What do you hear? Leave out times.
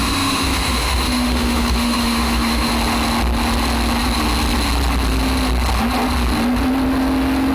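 Aston Martin DBR1 tribute race car's engine running hard at speed, heard from the open cockpit with wind rushing over the car, very loud.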